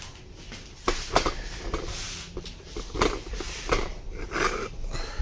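Irregular scuffs, clicks and rustles of footsteps and handling as a person walks across a wooden floor carrying a handheld camera, with a few low thumps shortly before the end.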